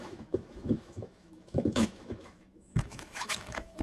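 Sealed hockey card packs being handled and stacked on a table: soft wrapper rustling with a few light taps and clicks, the sharpest about two seconds in.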